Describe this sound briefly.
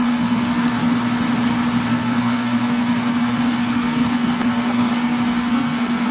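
HHO electrolysis cell fizzing steadily as gas bubbles stream off its plates, drawing about 22 amps under a constant-current PWM controller, over a steady low electrical hum.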